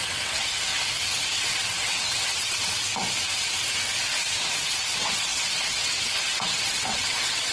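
Diced chicken and chopped onion sizzling steadily in a frying pan as a wooden spoon stirs them, with a few light knocks and scrapes of the spoon against the pan.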